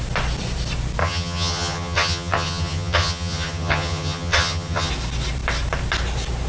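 Writing on a board: a run of short, irregular taps with a few faint scratching strokes between them, over a steady low room hum.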